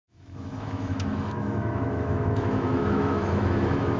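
A steady low drone made of several held pitches, fading in over the first half second, with a faint click about a second in.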